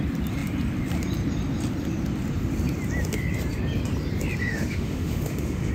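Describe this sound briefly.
Outdoor meadow ambience: a steady low rumble with small birds chirping faintly in two short spells, and scattered faint clicks.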